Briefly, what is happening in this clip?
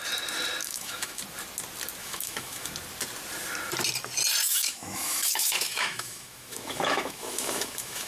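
Aluminium foil being crumpled and pressed by hand into a small dome, crinkling and crackling.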